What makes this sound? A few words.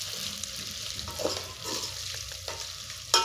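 frying fish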